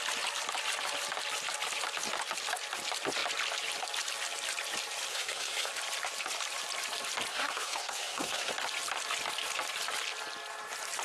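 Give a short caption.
Dense, steady crackle of water splashing and trickling along a moving kayak's hull and off the paddle.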